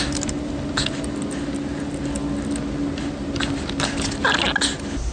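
Scattered, irregular light metallic clicks and taps of a wrench working a terminal nut on a winch control box, over a steady hum that stops about five seconds in.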